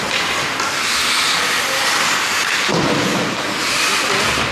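Ice rink noise during a youth ice hockey game: a steady hiss of skates on the ice and a hum of spectators, broken by a few sharp clacks about two and a half seconds in.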